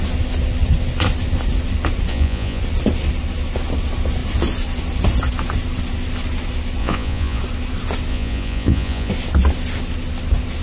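A snow brush sweeping and scraping snow off a car's windshield and hood: irregular soft scrapes and brushing strokes with scattered small knocks, the sharpest about a second in and near the end.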